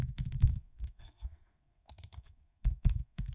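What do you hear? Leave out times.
Typing on a computer keyboard.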